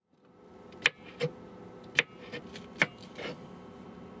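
Kitchen knife chopping vegetables on a wooden cutting board: sharp, irregular knocks about once a second over a steady low hum.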